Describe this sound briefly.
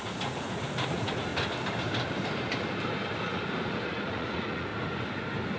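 Steam-hauled train of old Prussian branch-line coaches rolling past at close range.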